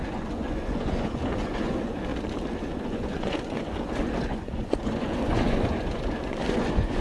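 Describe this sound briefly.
Mountain bike rolling fast down a rough dirt trail: steady tyre rumble and frame rattle, with wind noise on the microphone and a few sharper knocks over bumps.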